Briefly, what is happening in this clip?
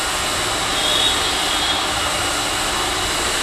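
Electric-motor-driven horizontal mixer-blender running, its motor, V-belt and gearbox making a steady mechanical drone with a faint high whine over it.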